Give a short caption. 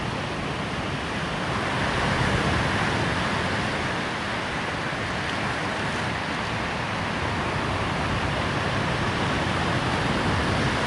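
Waves breaking and washing up on a sandy shore.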